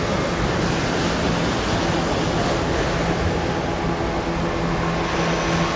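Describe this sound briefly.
Wind buffeting the microphone over sea waves washing against the breakwater's boulders, a steady rough rush with a faint low drone underneath.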